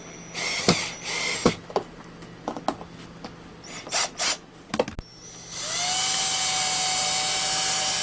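Power drill driving small wood screws to fasten metal conduit straps: knocks and clatter of handling first, then the drill runs steadily for about three seconds and winds down.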